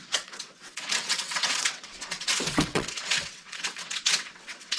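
Paper and plastic packaging rustling and crinkling as small items are handled, with a dull knock about three seconds in.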